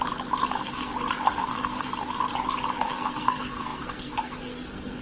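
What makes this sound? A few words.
pouring water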